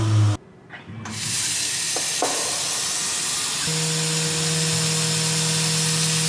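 Steady hiss of a mist-coolant nozzle spraying onto an end mill cutting aluminium on a Tormach 440 CNC mill. The milling spindle's steady tone joins about halfway through.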